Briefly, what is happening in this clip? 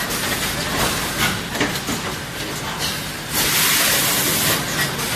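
PET bottle stretch blow-moulding machine running.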